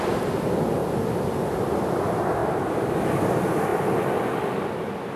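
Sea surf breaking and washing up a fine-pebble beach: a steady rushing sound that fades over the last second.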